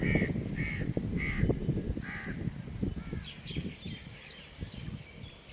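Crows cawing: a run of harsh caws about two a second, then fainter calls about two and a half seconds in, over a low rumble on the phone's microphone.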